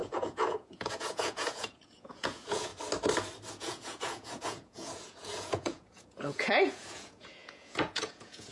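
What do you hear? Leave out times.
Applicator tool rubbed back and forth over a rub-on décor transfer, burnishing the design onto the surface: a fast scratchy rasping of short strokes.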